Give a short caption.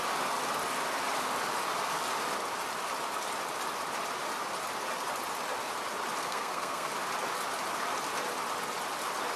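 Heavy rain falling steadily: an even hiss with scattered sharper ticks of single drops.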